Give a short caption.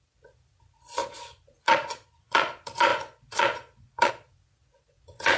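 Kitchen knife slicing garlic cloves on a wooden cutting board: about ten sharp knocks of the blade on the board, in uneven groups.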